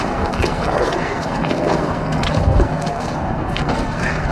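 Kayak paddling on calm water: irregular splashes and drips from the paddle blades over a steady low rumble.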